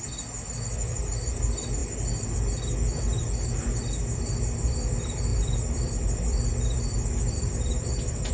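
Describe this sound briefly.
Insects calling steadily.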